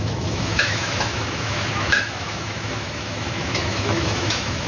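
Strips of gourd sizzling in a hot metal wok while a metal spatula stirs and scrapes them, with a few sharper scrapes of spatula on pan. The sizzle drops off suddenly near the end.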